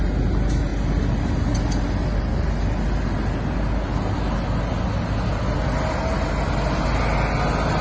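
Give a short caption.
Road traffic running past at close range.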